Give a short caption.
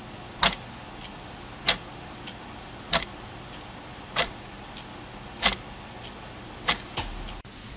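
Slow, even ticking.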